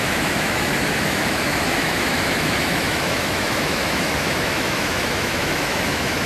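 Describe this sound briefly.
Låtefoss waterfall: a loud, steady rush of white water pouring over rocks and through rapids.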